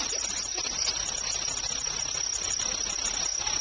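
Steady outdoor background hiss with a constant high-pitched whine running above it.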